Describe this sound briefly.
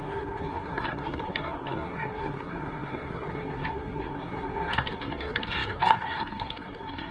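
Steady outdoor background rumble with a faint constant tone running through it and a few scattered short ticks.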